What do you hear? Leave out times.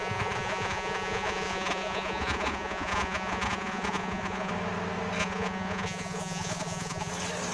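Steady hum of a ship's running machinery.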